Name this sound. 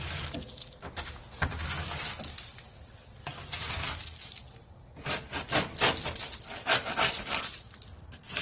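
scraper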